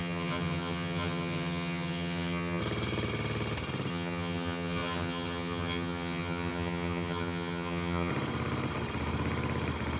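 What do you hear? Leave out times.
Vintage Triumph single-cylinder motorcycle engine idling steadily.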